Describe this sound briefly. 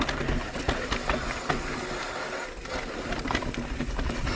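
A 2021 Mondraker Crafty Carbon R electric mountain bike ridden along a dirt trail: tyre noise with frequent clicks and rattles from the bike over bumps, and a steady low hum underneath.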